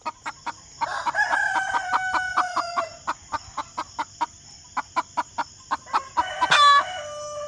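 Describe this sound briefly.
A run of animal sounds. First a rapid, steady, high buzz.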